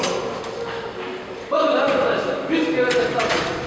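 People talking in a crowded room, with a couple of short bursts of voice and a few sharp clicks or knocks about three seconds in.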